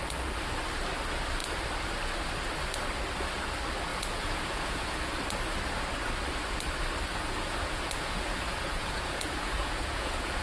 enscherange, rackesmillen, electric fence
At the mill stream close to a sheep field that is secured by an electric fence. The sound of the stream and the electric pulse of he fence.
Enscherange, Rackesmille, Elektrischer Zaun
Am Mühlenbach an einer Scahfsweide die mit einem elektrischen Zaun umgeben ist. Das Geräusch des fliessenden Wassers und des elektrischen Pulses des Zauns.
Au bord du ruisseau du moulin, a proximité d’un champ pour les moutons entouré d’une clôture électrique. Le son du courant et des impulsions électriques de la clôture.
Enscherange, Luxembourg, September 2011